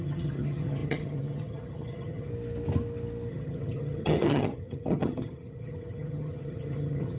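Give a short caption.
Gas stove burner under a steel pot being turned on: a few sharp clicks early.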